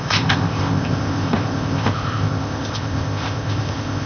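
A few faint computer mouse clicks, the loudest about a third of a second in, over a steady low hum.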